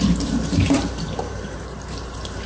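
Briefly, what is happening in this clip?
Water running at a sink, with irregular knocks and splashes scattered through it.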